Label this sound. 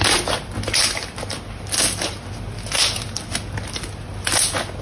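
slime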